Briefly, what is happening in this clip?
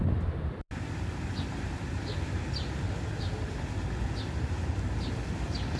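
Wind buffeting the microphone.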